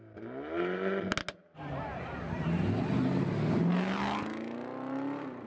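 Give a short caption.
Car engines revving hard in a string of short clips of different cars cut together, including a classic Mercedes-Benz rally car. The revs climb and fall again and again.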